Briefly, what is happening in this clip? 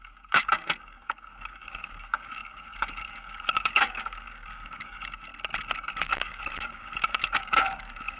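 Trek X-Caliber mountain bike ridden fast over a rough forest trail: a steady hum of rolling tyres, with frequent sharp rattles and knocks as the bike hits bumps. It starts from near quiet and grows louder as speed builds.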